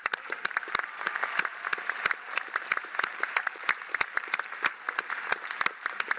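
Crowd applauding: a dense, steady clatter of many hands clapping, with many loud single claps standing out.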